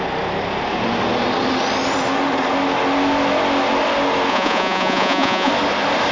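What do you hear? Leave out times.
Turbocharged diesel Pro Stock pulling tractor running hard under load.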